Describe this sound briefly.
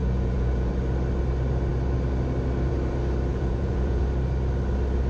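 Single-engine Grumman Tiger in flight, heard from inside the cabin: its 180 hp four-cylinder Lycoming engine and propeller droning steadily.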